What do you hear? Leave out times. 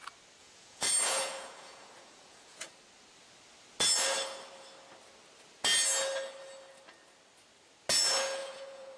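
A short shot-timer beep.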